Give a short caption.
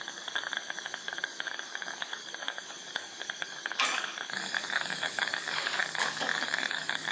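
Dental suction running with a steady hiss and high whine, with small irregular rattles and gurgles throughout.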